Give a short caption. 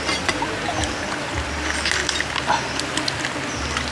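Water splashing in short bursts as a whole plucked chicken is swished and rinsed in a shallow stream, over the stream's steady trickle.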